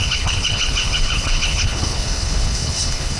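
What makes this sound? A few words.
bird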